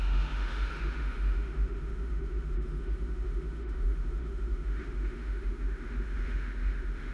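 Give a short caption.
Car driving along a road, heard from a camera mounted on the car: a steady heavy low rumble of wind and road noise with a constant hum.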